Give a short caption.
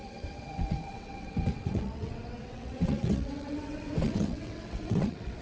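DSB S-tog electric train (SA class) pulling away: its traction motors give a whine of several tones that rises steadily in pitch as it gathers speed.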